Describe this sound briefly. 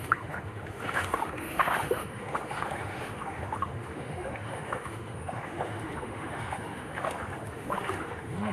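Floodwater sloshing and swishing around legs as people wade knee-deep through it, an irregular run of swishes and small splashes.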